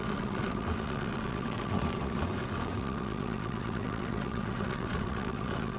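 Skid steer engine running steadily as the machine creeps forward carrying a loaded tool chest.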